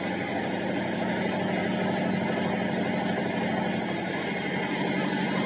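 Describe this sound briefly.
Large sawmill band saw and its drive running steadily with a continuous mechanical drone and hum.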